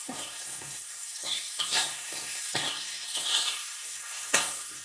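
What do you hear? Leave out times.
Garlic, young green chilies and dried anchovies sizzling in hot oil in a wok, with a slotted metal spatula scraping and clinking against the pan as they are stir-fried.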